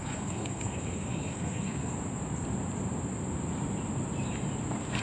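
Steady, high-pitched chorus of insects singing by a creek, with a few faint clicks near the start and just before the end.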